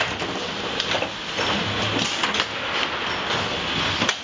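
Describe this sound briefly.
Automated cress harvesting and packing machine running, pulling cress off the growing table onto conveyor belts: a steady mechanical clatter with many small clicks and knocks.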